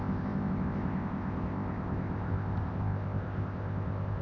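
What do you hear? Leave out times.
Steady low engine rumble with a constant hum, holding level without a clear rise or fall.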